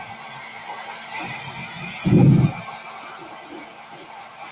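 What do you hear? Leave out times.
Handheld hair dryer blowing on wet black paint to dry it.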